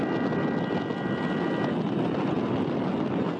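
Engine and wind noise of a vehicle driving fast over desert sand, a loud steady rush with wind buffeting the microphone. A thin steady high tone sounds through the first two seconds, then stops.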